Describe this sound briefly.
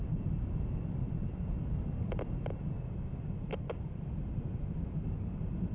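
Steady low rumble of wind buffeting the microphone over a vehicle driving.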